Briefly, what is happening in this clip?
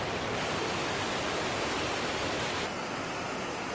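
A creek in flood rushing through rocky rapids, a loud, steady noise of fast-flowing floodwater.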